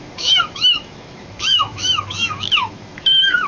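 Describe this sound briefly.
Bird-like chirping: short calls that rise and fall in pitch, coming in quick groups of two to five.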